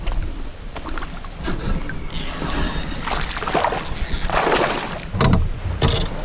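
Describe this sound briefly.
A canoe being hoisted and handled on a portage, with scattered knocks.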